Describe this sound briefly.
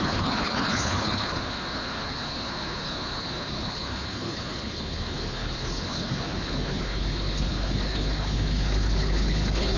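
Outdoor ambience: a steady background hiss with a few short bird chirps scattered through.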